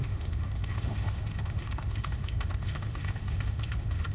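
Golden retriever lapping corn soup from a bowl: rapid, irregular wet licks and slurps, over a steady low hum.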